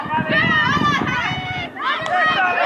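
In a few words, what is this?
crowd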